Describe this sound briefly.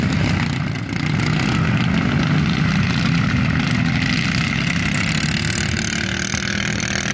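Small engines of two racing ride-on lawn tractors running hard around a grass course, their sound swelling and dipping as they drive.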